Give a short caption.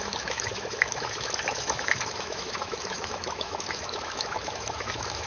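Whole turkey deep-frying in a pot of hot peanut oil on a propane burner: the oil bubbling and sizzling steadily, with small crackles.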